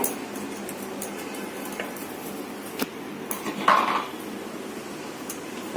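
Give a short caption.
Light clinks and taps on a stainless-steel plate lid and pot as dough is pressed around the rim to seal the pot for dum cooking.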